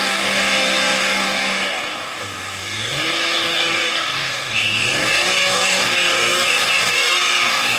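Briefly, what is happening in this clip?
Komatsu WA350 wheel loader's diesel engine running under load, its revs dropping sharply and climbing again several times as the loader shuttles between forward and reverse. In stretches a high, rapidly pulsed reversing alarm sounds, the reversing sound that the owner finds odd.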